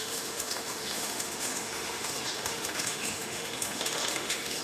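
Kitchen faucet running a thin stream of water into a bowl of dates in the sink, filling the bowl; the sound starts as the tap opens and stops as it is shut off.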